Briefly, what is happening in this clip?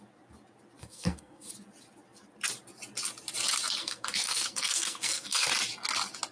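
A Topps Heritage baseball card pack being torn open.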